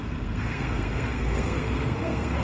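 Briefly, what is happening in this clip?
Steady low rumble of a motor vehicle engine running.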